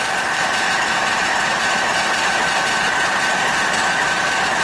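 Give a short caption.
Pesa Gama class 311D diesel locomotive running steadily at idle.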